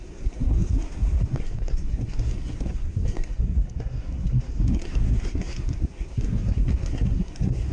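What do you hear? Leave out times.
Canyon Spectral full-suspension mountain bike running fast down a dirt trail: a steady rumble of tyres on packed dirt with constant rattling and knocks from the bike over bumps, under heavy wind noise on the camera microphone.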